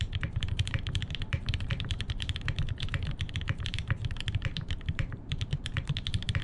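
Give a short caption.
Fast, continuous typing on a hineybush TKL One mechanical keyboard with a half FR4 plate, Marshmallow switches lubed with Krytox 205g0, and GMK keycaps: a dense, steady stream of key clacks.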